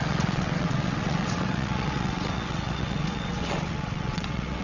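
Footsteps on a paved road, heard as scattered short clicks, over a steady low rumble of road traffic that slowly fades.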